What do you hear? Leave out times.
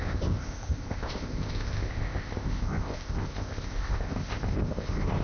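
Wind rushing over the microphone as a mountain bike descends a dirt trail at speed, with tyre noise on the dirt and frequent knocks and rattles from the bike over bumps.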